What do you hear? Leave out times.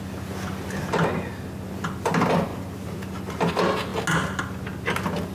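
Scattered metallic knocks and clunks, about seven of them, as small bolts, lock nuts and tools are fitted against the steel inner door shell to fasten the window regulator and motor. A steady low hum runs underneath.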